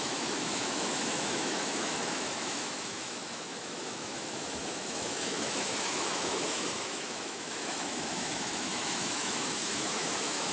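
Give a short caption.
Ocean surf breaking and washing through the shallows: a loud continuous rush that swells and eases a little with the waves.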